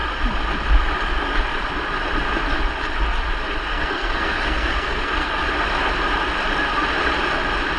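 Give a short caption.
River in high water, rushing steadily past the boat, with a low rumble of wind on the microphone.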